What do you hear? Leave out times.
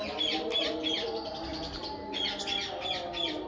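A flock of lovebirds chirping and squawking, with short high-pitched calls in quick runs.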